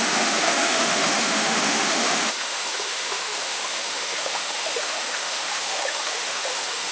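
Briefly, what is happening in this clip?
Shallow stream running steadily over rocks.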